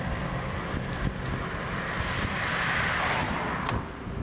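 Bicycle riding noise picked up by a bike-mounted camera: wind buffeting the microphone over a steady rumble and rattle from the rough path. A hiss swells about two to three seconds in, and there is a sharp click near the end.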